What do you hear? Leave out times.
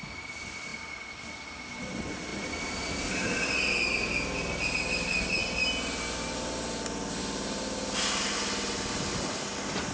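Sanyo Electric Railway electric trains.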